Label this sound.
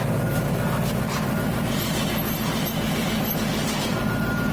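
truck engine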